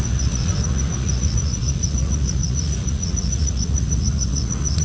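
An insect calling in a high, steady trill broken into rapid even pulses, over a steady low rumble.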